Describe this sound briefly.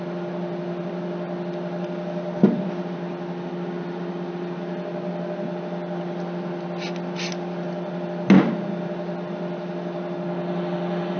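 Steady low electrical hum throughout.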